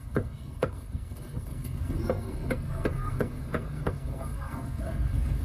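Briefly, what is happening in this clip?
A cleaver chopping on a wooden block.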